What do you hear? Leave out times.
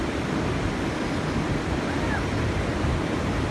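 Steady rushing noise with an uneven low rumble: wind buffeting the microphone.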